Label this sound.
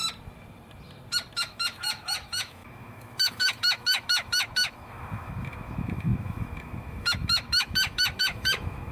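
woodpecker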